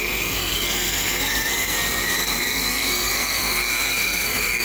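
Handheld rotary tool with a small grinding bit running free at high speed: a steady high-pitched whine that creeps slightly up in pitch as it spins up, before it is put to the stuck ring.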